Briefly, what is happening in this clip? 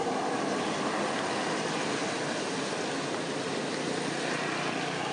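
Steady rushing background noise with no distinct events, most likely traffic on the nearby road.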